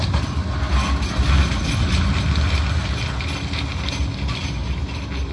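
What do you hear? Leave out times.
Blackpool Bombardier Flexity 2 tram passing close by on street-running track, its wheels clicking over the rails.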